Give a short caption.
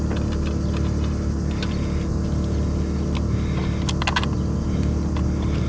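A small engine runs with a steady, even drone. A few sharp clicks come over it.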